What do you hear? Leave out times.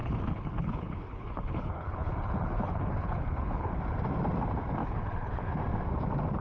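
A Honda CG 150 Fan motorcycle riding, its single-cylinder engine running steadily under wind noise on the microphone. Its empty top box rattles; the rider calls this a "batedeira" and puts it down to the box being empty.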